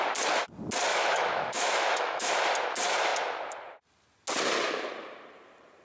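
AR-15 rifle firing a rapid string of shots, about three a second, each ringing out briefly. The string cuts off about three and a half seconds in, and one more shot follows half a second later and rings out slowly.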